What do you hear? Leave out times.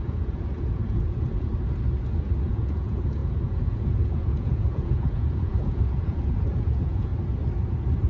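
Steady low rumble of a car driving on a wet freeway, heard from inside the cabin: tyre and road noise with the engine underneath.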